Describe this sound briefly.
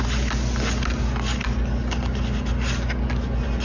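Trading cards being handled: cards slid from the back of a stack to the front and laid on a table, giving many short papery flicks and scrapes at an uneven pace, over a steady low hum.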